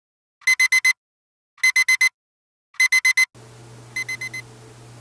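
Alarm clock beeping in quick groups of four high beeps, about one group every second and a quarter. About three seconds in, a low room hum starts and one fainter group of four beeps follows.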